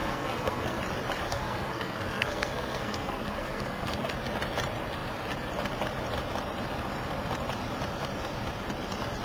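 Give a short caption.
HO-scale model freight cars rolling past on the track.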